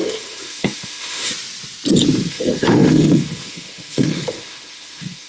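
A rowing boat and its oars being handled: a few sharp clicks, then several short bouts of low knocking and bumping.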